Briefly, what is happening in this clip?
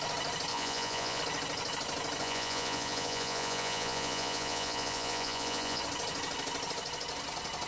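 T. E. Haynes-design school-built model steam engine running steadily with a rapid, even mechanical beat. It runs a little unbalanced and vibrates on its base.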